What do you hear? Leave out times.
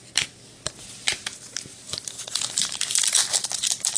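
Foil wrapper of a trading card pack crinkling and tearing as it is opened. A few light clicks come first.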